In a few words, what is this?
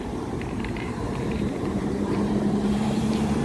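engine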